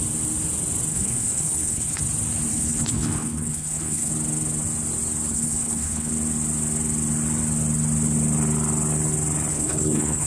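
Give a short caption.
Steady, high-pitched insect trilling of a field chorus, unbroken throughout.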